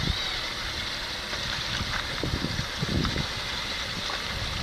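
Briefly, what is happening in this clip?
Low, irregular rumble of wind buffeting the microphone, over faint sloshing of water around a person wading waist-deep.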